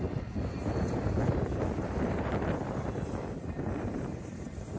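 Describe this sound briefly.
Double-stack intermodal freight train's container well cars rolling past at close range: a continuous rumble and clatter of steel wheels on the rails that rises and falls as the cars go by. A few faint, brief high-pitched wheel squeals sound over it.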